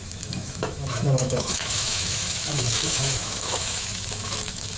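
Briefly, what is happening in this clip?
Fried rice sizzling in a wok while a metal spatula scrapes and clinks against the pan as it is tossed.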